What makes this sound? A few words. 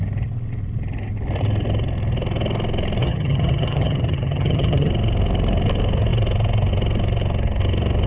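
outboard motor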